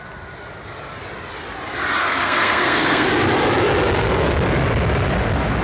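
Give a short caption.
Blue Angels F/A-18 Hornet jets passing low overhead.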